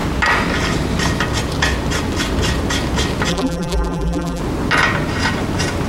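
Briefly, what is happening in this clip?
Wheel bolts being threaded by hand into a car's front wheel hub: light metal clicks and runs of quick ticking as the bolts turn.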